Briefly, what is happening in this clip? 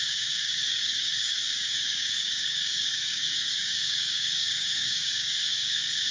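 Steady, unbroken insect chorus: a high-pitched shrill drone that neither rises nor falls.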